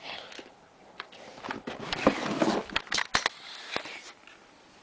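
Handling noise of an airsoft pistol and a screwdriver being moved about on carpet: rustling with a few sharp clicks, clustered between about two and four seconds in.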